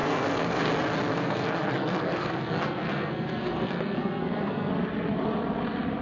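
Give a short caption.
Lockheed Martin F-22 Raptor's twin Pratt & Whitney F119 turbofans, loud and steady as the fighter flies past and away with afterburners lit.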